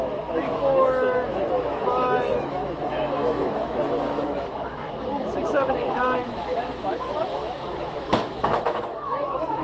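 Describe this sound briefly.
3 lb combat robots, a drum spinner and a vertical-blade spinner, hitting each other in the arena with sharp clattering impacts.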